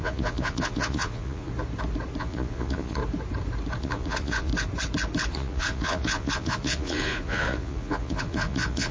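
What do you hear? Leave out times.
Steel wax-carving pick scratching detail into hard green jewellery carving wax.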